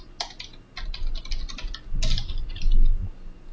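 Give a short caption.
Typing on a computer keyboard.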